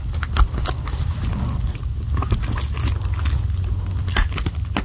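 Plastic shrink-wrap on a Blu-ray case crinkling and tearing as it is peeled off, with scattered sharp crackles, the loudest two near the end.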